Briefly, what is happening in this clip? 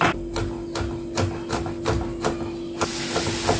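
Kitchen knife chopping on a wooden cutting board. First come scattered knocks.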